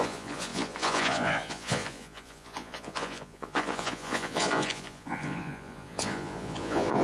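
Intermittent soft rustles and light knocks of papers and a chair being handled at a desk in a small room, the loudest near the end.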